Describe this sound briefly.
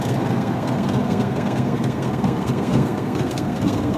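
In-cab sound of an International TranStar tractor on the move: its Cummins Westport ISL G natural-gas six-cylinder engine runs steadily under a load of about 66,000 pounds, with road noise and a few faint clicks and rattles.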